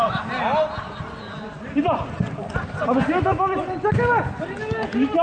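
Shouts and calls from several men on a mini-football pitch, voices overlapping, with two sharp thuds about two seconds apart from the ball being kicked.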